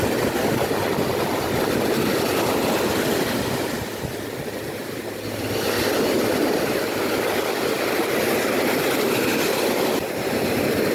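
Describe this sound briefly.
Surf washing up onto a sandy beach.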